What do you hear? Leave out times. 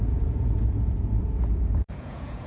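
Jet airliner's landing rollout heard from the cabin: a loud low rumble of wheels and engines on the runway, with a faint whine slowly falling in pitch.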